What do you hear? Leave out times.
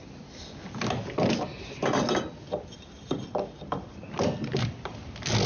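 Pieces of wood knocking and clattering on a wooden workbench as parts are set aside and a linden blank is fitted into the bench vise.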